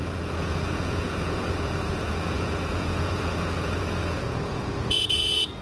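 Motorcycle engine running and wind rushing past while riding at speed, the engine hum dropping away about four seconds in as the bike eases off. Short high-pitched horn beeps sound twice near the end.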